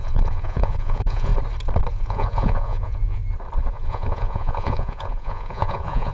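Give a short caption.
Mountain bike riding fast over a rough dirt trail: a steady rattle and knocking of the bike and camera mount.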